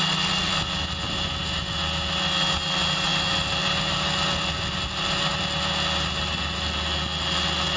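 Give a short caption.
Quadcopter's electric motors and propellers running steadily in a hover, heard close up from the camera mounted on the drone: a loud multi-tone whine over a low hum.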